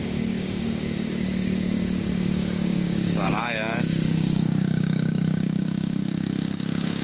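Motorcycle engine running on the road, growing louder to a peak about four and a half seconds in and then easing off as it passes. A short wavering call, like a voice, is heard briefly about three and a half seconds in.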